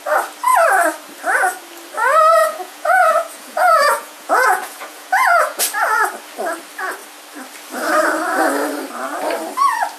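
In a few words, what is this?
puppy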